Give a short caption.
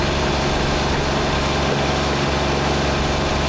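MAGNATRAC MH8500 track loader backhoe's engine running steadily while it drives a hydraulic post-hole auger boring into soil.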